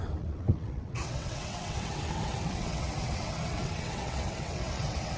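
Hose-end coil gun spraying foaming coil cleaner onto an AC condenser coil: a steady hiss that starts about a second in, after a couple of short knocks.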